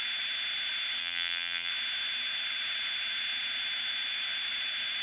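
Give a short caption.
Steady in-flight noise of a Piper Cherokee single-engine light aircraft in cruise: an even hiss with a thin, steady high whine over it, unchanging throughout.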